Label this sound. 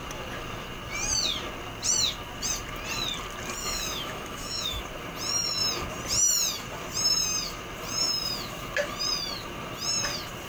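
animal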